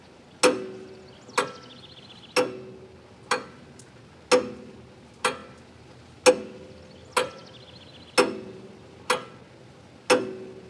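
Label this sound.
clock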